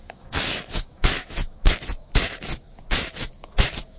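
Foamy, bubble-filled slime squishing as a handheld microphone's grille is pressed and dragged through it at close range. It comes as a quick run of short, sharp bursts, two or three a second, each with a soft low thump.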